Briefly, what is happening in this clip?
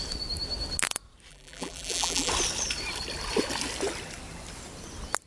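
Water sloshing and splashing as a hooked pike thrashes at the surface while it is played on a lure rod.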